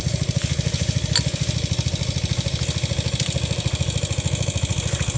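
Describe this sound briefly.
A steady low drone of an engine running, unchanging throughout.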